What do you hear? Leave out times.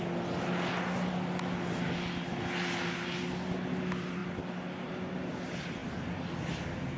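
Claas forage harvester and tractors working a grass field: a steady diesel engine drone with a constant low hum, and a rushing hiss that swells and fades a few times.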